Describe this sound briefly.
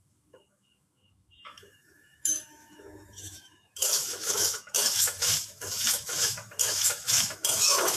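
Metal spatula scraping and stirring whole spices (coriander and cumin seeds, dried red chillies) dry-roasting in a metal kadai, the seeds rattling against the pan. A few separate clicks first.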